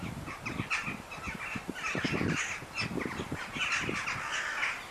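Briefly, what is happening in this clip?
Many crows calling and cawing at once, a continuous overlapping chorus of short calls.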